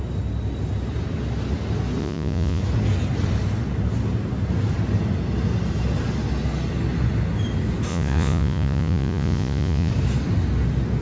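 Union Pacific train passing, a steady low rumble of rolling rail traffic with a few sharper clanks about eight seconds in.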